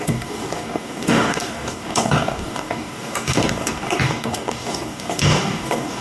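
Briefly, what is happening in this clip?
Irregular small clicks and scrapes of a screwdriver working the wire terminal screws on a garage door opener as wires are fastened to them.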